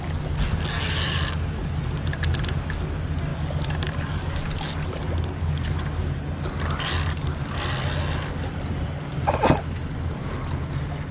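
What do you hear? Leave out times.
Penn Battle II spinning reel working against a hooked big redfish, its gears and drag clicking and hissing in short bursts over a steady low motor hum.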